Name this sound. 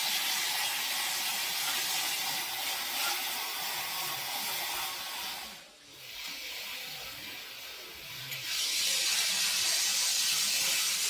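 hiss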